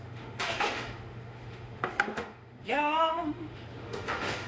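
Kitchen clatter of dishes and utensils being handled: scattered scrapes and knocks, with a couple of sharp clinks about two seconds in. A short rising vocal sound comes near the middle, over a steady low hum.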